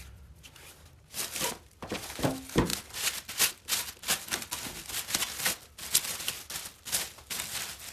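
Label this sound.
plastic wrap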